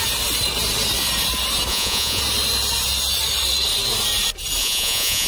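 Handheld angle grinder running under load, its cutting disc grinding through the floor with a steady high-pitched noise. It drops out for a moment just over halfway through, then picks up again.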